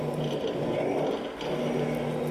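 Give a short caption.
Morey 12-inch vertical shaper running.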